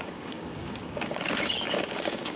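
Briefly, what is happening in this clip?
Low, steady riding noise of a bike rolling along a paved road.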